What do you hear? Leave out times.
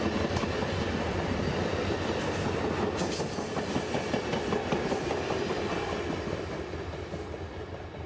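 Amtrak Capitol Corridor passenger train of bilevel cars passing close by, its wheels clattering over the rail joints. The sound stays loud and steady.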